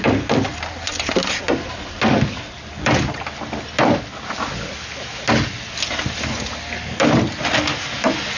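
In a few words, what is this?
bamboo chopping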